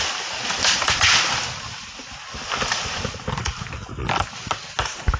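Asian elephant feeding on forest vegetation: a loud rustling rush just after the start, then a run of sharp snaps and cracks as plant material is torn and broken.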